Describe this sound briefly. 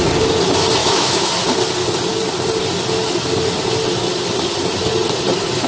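Soy sauce and rice wine sizzling in a hot pan around a fried whole tilapia: a steady hiss, with a faint steady hum underneath.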